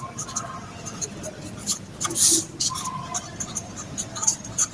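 Pen writing on paper: faint, irregular scratchy strokes of handwriting.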